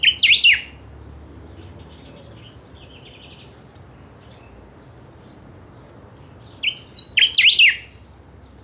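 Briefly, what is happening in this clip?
Caged songbird singing short, loud phrases.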